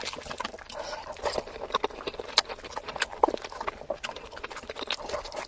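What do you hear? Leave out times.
Close-miked wet chewing and mouth clicks of a person eating chicken biryani and curry by hand, mixed with the soft squelch of rice being worked between the fingers. It is a dense, continuous patter of small wet clicks and smacks.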